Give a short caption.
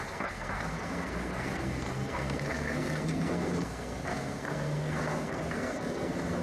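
Scattered knocks and clacks of hockey sticks and ball on the plastic dek hockey tiles and boards.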